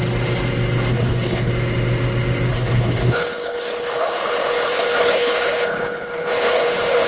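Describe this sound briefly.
Delta DP220 drill press running a 1-inch hole saw through a plywood disc: a steady motor hum, with the rasp of the saw cutting wood rising and falling.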